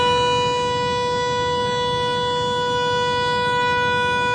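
Train horn sounding one long, steady single-note blast.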